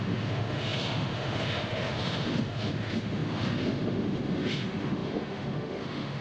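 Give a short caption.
A loaded coal train of open hopper cars rolls past.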